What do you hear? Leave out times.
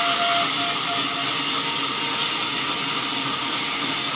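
Belt-driven band sawmill running and cutting a jackfruit log.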